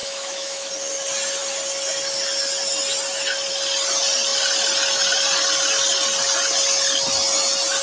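Axminster Trade AT406SS scroll saw running with a steady hum, its modified-geometry blade sawing through a thin wooden panel; the cutting hiss grows louder after about a second and a half.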